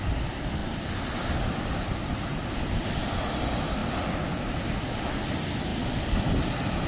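Surf breaking and washing up a sandy beach, with wind rumbling on the microphone, growing louder near the end.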